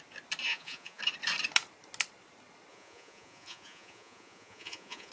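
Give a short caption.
Soldering work on a circuit board: irregular light metallic clicks and clinks as the soldering iron and solder wire are handled against the component leads.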